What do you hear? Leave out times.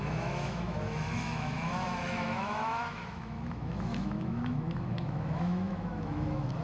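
Several dirt-track race cars' engines running around the circuit, their pitch rising and falling as they rev up and back off, over a steady low rumble.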